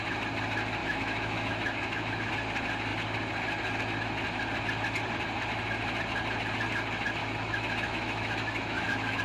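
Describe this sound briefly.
A Belarus 510 tractor's engine runs steadily under load, driving a wheat thresher through its PTO shaft, with the thresher's drum and fan whirring as it threshes wheat.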